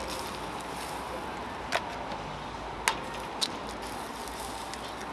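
Eggshells being cracked against a metal egg-bread mold, several sharp cracks a second or so apart, over a steady hiss.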